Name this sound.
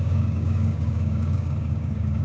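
car engine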